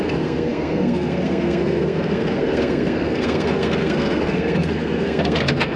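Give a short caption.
Takeuchi TL250 compact track loader's diesel engine running steadily under load while its hydraulic brush cutter attachment spins through wet grass and brush, with scattered sharp ticks.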